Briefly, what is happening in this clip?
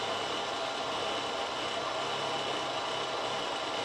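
Mac Allister budget bench table saw ripping a rough bark-covered log, the blade cutting continuously. The motor's whine dips in pitch and recovers a few times as it bogs under the load: the cheap saw labouring through wood about as thick as its cutting height.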